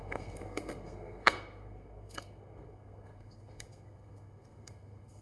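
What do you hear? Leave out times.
Small clicks and taps from handling a spice jar while shaking spice into a mixing bowl.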